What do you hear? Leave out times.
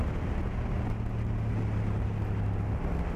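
A 2016 Yamaha MT-07's parallel-twin engine through an Akrapovic 2-into-1 carbon exhaust, heard from the rider's seat while cruising.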